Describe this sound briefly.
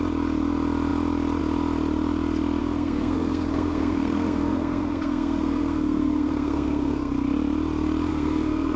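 Single-cylinder four-stroke trail bike engine running under load at steady revs on a rough climb, with some clatter.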